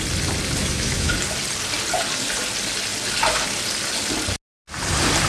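Flour-coated chicken drumsticks shallow-frying in rapeseed oil in a frying pan, with a steady sizzle and faint crackle. The sound breaks off for a moment about four and a half seconds in, then the sizzling carries on.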